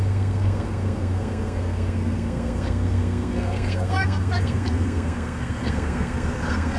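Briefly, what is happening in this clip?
Low, steady engine hum of a motor vehicle.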